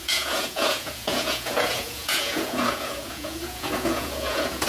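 A spoon stirring a sauce in a wok, knocking sharply against the pan about twice a second at first, then scraping more softly, while the sauce sizzles underneath.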